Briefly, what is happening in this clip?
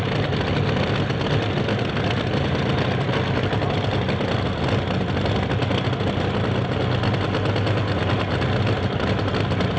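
Supercharged drag-racing engine of a rear-engine dragster idling steadily.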